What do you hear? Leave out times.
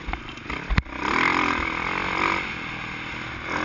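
Dirt bike engine revving up and down over and over as it is ridden along a rough dirt trail, with sharp knocks and rattles from the bike going over bumps.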